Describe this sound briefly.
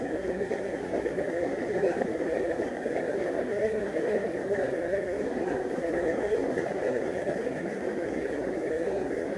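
Mountain stream rushing steadily over rocks in a shallow riffle, an even wash of water noise.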